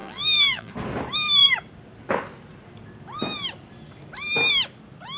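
Young kittens meowing during bottle feeding: about five short, high-pitched meows that rise and fall, with a few short noisy bursts between the first ones.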